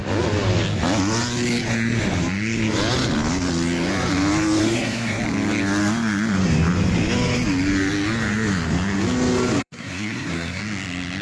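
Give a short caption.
Motocross bikes racing on a dirt track, their engines revving up and falling off over and over as the riders hit jumps and corners, several bikes heard at once.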